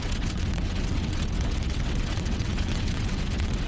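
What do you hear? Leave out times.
Heavy rain hitting a moving car's windshield and roof in a steady, dense hiss over low road and tyre rumble, heard from inside the car.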